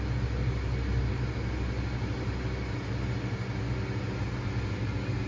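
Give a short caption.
A small motor's steady hum, with several steady low tones and a faint higher whine.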